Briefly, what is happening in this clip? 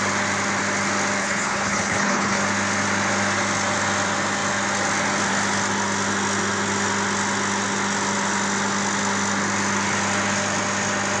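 Screw compressor running steadily: a loud, even machine drone with a constant low hum.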